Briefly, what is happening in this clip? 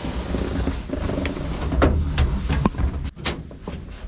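Scuffing and a few light knocks from climbing into the cab.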